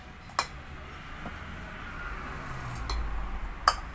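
Glass clip-top storage jars being set down and shifted on a table: a handful of sharp clinks and knocks, with a low rumble about three seconds in.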